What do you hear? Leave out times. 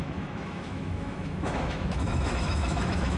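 Wind buffeting the microphone.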